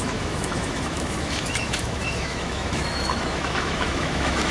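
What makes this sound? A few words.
car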